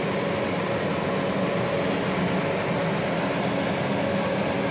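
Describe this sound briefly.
Farm tractor running as it tows a sprayer blowing disinfectant mist.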